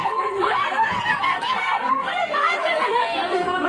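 Agitated voices, with one high-pitched voice giving quick, repeated rising-and-falling cries over the others.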